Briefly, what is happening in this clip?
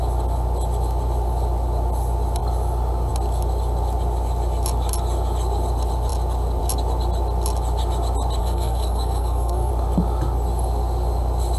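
Steady low background hum under faint scratching and rubbing of paper being handled and glued down.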